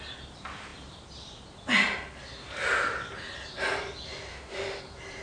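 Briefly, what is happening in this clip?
A woman breathing hard during a dumbbell exercise.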